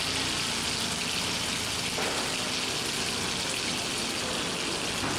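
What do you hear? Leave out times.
Beef steak frying in butter in a nonstick pan: a steady sizzling hiss with occasional small pops and crackles.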